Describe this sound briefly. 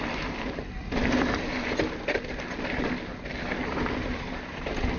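Yeti SB100 full-suspension mountain bike riding a dirt trail: wind rushing over the helmet- or bike-mounted camera's microphone and tyres rolling over dirt, with frequent sharp knocks and rattles from the bike over bumps.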